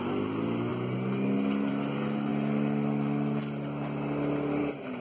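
An engine rising in pitch as it speeds up, then running steadily at a constant pitch and stopping abruptly about five seconds in.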